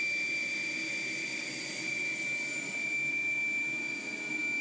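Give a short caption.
Air flow on an aeroacoustic test bench rushing over a 2D cavity, which whistles with a loud, steady, high tone over the hiss of the flow. This is the cavity tone that drives the energy harvester's piezoelectric membrane.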